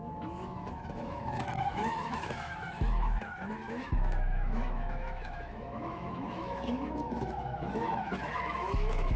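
A car doing donuts or a burnout: its tyres squeal continuously while the engine revs up and down again and again. Deep bass booms land about three and four seconds in and again near the end.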